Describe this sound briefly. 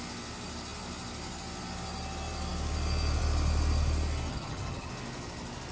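Carrier Comfort Series heat pump outdoor unit running with a steady hum.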